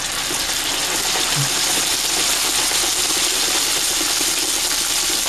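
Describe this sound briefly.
Whole wheat dough frying in hot oil in a skillet.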